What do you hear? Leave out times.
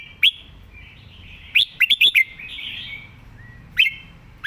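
Caged red-whiskered bulbul singing.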